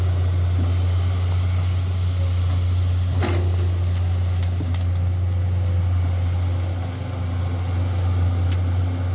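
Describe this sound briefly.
Diesel engines of Komatsu crawler excavators running steadily under load as they dig, a deep constant drone.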